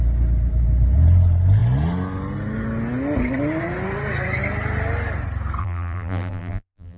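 A McLaren 720S's engine goes from a low idle to hard acceleration, its note rising steadily with a brief dip at a gear change about three seconds in. Tyres squeal as the car loses control, and a short crunch of the car hitting parked cars comes near the end before the sound cuts off suddenly.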